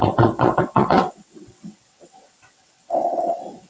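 A quick run of taps from hands working a computer device, about eight a second, which stops about a second in. A short low hum follows near the end.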